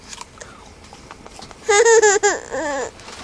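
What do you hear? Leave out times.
Baby laughing in short, high-pitched bursts.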